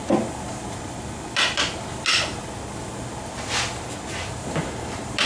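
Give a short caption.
Handling sounds of a card mat on a painting: a few sharp clicks and taps.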